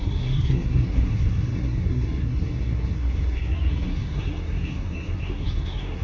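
Steady rumble of city road traffic, with faint short high tones in the middle.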